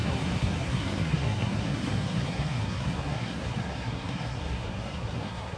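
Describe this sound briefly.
Loaded open box freight wagons rolling along the track, their wheels rumbling steadily and clattering over rail joints and pointwork, with a few louder thumps.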